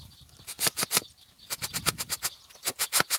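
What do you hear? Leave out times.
Handling noise.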